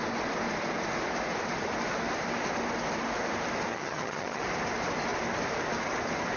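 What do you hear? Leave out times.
Towel rapier looms running: a steady, dense, fast mechanical clatter with a faint steady hum underneath.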